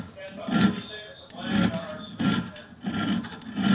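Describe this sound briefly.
Small auger bit file stroking steel on steel across the cutting lip of a brace auger bit, sharpening the edge by hand.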